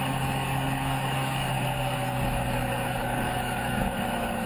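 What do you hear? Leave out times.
Motorcycle engine heard on board while riding, its pitch rising and falling several times as the bike speeds up and slows, over steady wind rush.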